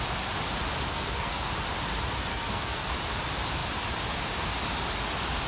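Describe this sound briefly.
Water pouring over a tiered stone cascade fountain into a shallow pool, a steady, even rush of falling water.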